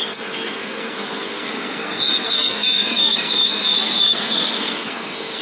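A songbird singing: a few short high chirps near the start, then a fast run of repeated falling notes lasting about three seconds. A faint steady hum runs underneath.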